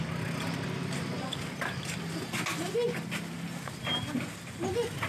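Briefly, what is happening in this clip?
Children's voices talking and calling out while riding bicycles, with scattered short clicks and rattles from the bikes.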